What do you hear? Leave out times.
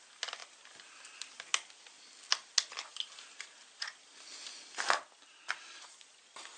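Plastic housing halves of a cordless mini chainsaw being fitted together and screwed shut with a small screwdriver: irregular light clicks and taps of plastic and metal.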